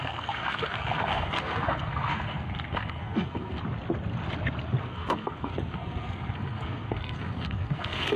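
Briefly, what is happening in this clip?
Gill net full of tamban sardines being hauled over a boat's side by hand: a dense wet crackle and patter of fish flapping in the mesh and net rustling, with a few sharper slaps, over a steady low rumble.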